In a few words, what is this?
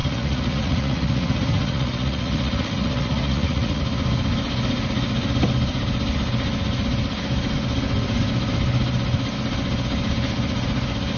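engine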